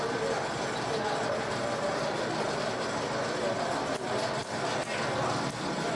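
Knife scraping the scales off a giant trevally, a rough repeated scraping over steady background noise, with a few sharp clicks in the second half.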